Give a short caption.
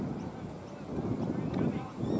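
Birds calling outdoors.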